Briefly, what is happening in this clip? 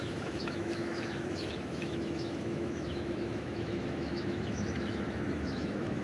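Outdoor ambience: a steady background rush with many short, high, falling chirps of small birds scattered throughout.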